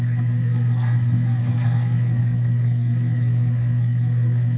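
Steady low mechanical hum of a running motor, unchanging throughout.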